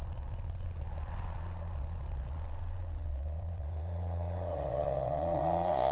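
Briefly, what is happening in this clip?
BMW 640i's turbocharged straight-six heard at the tailpipe through an M Performance exhaust.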